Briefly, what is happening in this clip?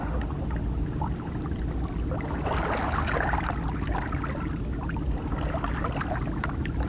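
Steady low drone of a boat engine running on the water.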